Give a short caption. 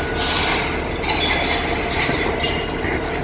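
Steady mechanical hum of cargo-handling machinery on a cargo ship's deck, with a hiss that swells and fades several times.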